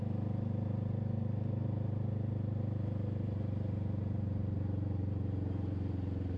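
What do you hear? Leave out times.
Honda CB500X's parallel-twin engine running under way on a gravel road.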